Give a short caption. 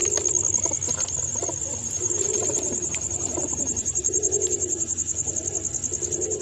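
Domestic pigeons cooing over and over in a cage, with a steady high-pitched whine behind them.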